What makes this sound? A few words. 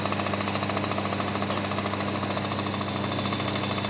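machine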